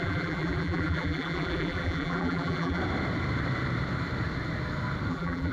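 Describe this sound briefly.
Off-road vehicle engine running steadily while riding along a trail, a continuous low drone.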